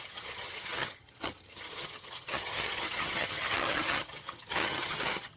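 Clear plastic packaging crinkling and rustling in stops and starts as it is unwrapped from a camera lens.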